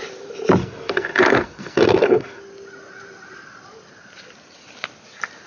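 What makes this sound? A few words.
handling knocks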